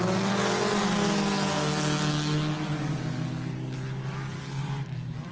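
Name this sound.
race car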